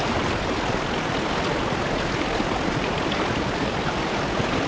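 Shallow stream of water running across a dirt trail: a steady rush of flowing water.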